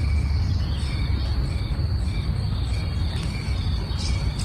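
Insects chirping in the background, short chirps about twice a second with a steady high whine, over a low steady rumble.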